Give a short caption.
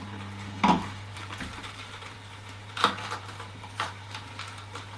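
Horizontal slow juicer running with a steady low motor hum while its auger crushes carrot pieces.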